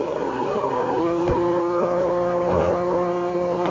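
Vacuum cleaner running with a steady motor hum.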